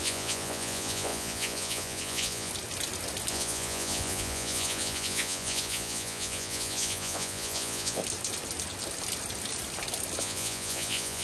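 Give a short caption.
Steady rain falling, with many individual drops striking as sharp ticks.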